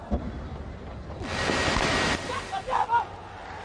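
Cricket ground crowd noise swelling about one and a half seconds in, with a single sharp knock of bat on ball about two seconds in and a few brief shouts just after.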